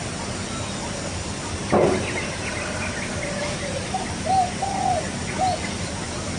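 Rural outdoor ambience with birds calling: a few short, arched calls in the second half over a steady background hiss. A sudden loud thump comes about one and a half seconds in.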